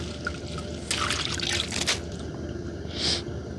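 Water splashing and trickling for about a second, ending in a sharp knock, with a short hiss of water a second later; a boat engine hums steadily underneath.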